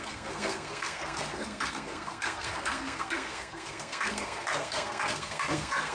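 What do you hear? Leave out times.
German shepherd puppy pawing and splashing at shallow bath water in a tub.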